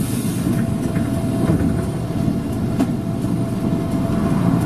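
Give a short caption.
City bus driving, heard from inside: steady engine and road rumble with rattling.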